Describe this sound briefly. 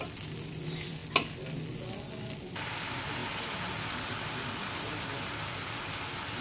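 Diced zucchini and chopped cabbage frying in a stainless steel skillet.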